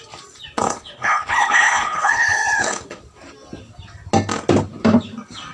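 A rooster crows once, starting about half a second in and lasting nearly two seconds, its pitch falling at the end. Around it come several sharp knocks and bumps, the loudest a little after the crow, from hands working inside a wooden speaker cabinet.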